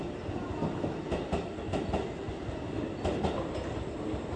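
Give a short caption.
JR 381 series limited express electric train running past, its wheels clacking over rail joints and points, with a steady rumble that grows louder as the cars go by.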